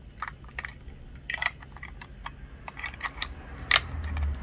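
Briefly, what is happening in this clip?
Light plastic clicks and taps as the DJI Mini 2 drone's plastic body and folding arms are handled and turned over in the hands, irregular.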